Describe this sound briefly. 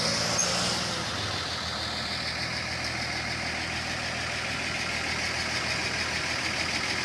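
Jet ski engines running on the river. After a break they give way to road traffic.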